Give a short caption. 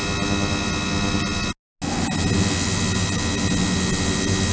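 Ultrasonic system (72 kHz, 300 W) running its transducer in water in a resin container: a steady hiss and hum carrying many fixed high tones.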